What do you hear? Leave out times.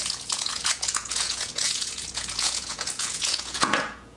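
Plastic crinkling and crackling as it is handled by hand, dense and continuous, with scattered small clicks.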